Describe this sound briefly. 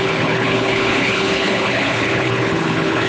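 Upright vacuum cleaner running steadily while it is pushed back and forth over carpet.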